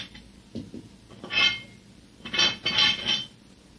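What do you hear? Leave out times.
Metal weight plates and a dumbbell bar clinking and scraping against each other in several short bursts as they are handled.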